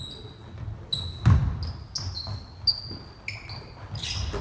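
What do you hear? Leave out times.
Basketball bouncing on a hardwood gym floor in irregular thumps, with basketball shoes squeaking in short bursts on the court as players cut and stop.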